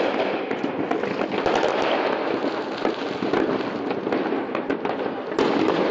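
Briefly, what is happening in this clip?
Many fireworks going off at once.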